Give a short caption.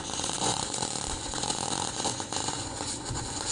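MIG welding arc on aluminium, fed with aluminium wire from an NBC-288 multi-process inverter welder set to about 215 amps: a continuous crackling, sizzling hiss as one long bead is run. The arc runs smooth and even, a sign of a stable aluminium weld.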